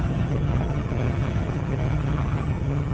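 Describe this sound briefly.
Four-wheel-drive vehicle driving along, its engine running with a steady low rumble.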